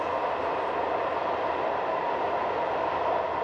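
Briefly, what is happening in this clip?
Freight train behind an electric locomotive passing, its wagons rolling on the rails with steady ringing tones over the rumble.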